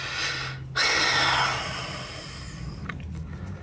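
A man breathing close to the microphone: a soft breath, then a sudden sharp exhale about a second in that fades away, with a faint click near the end.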